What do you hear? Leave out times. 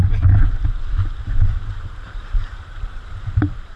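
Storm seawater surging and splashing across a flooded promenade, with wind buffeting the microphone in gusts.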